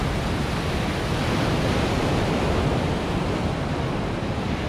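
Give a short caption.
Rushing, churning water of machine-made waves in an artificial surf pool, with wind buffeting the microphone.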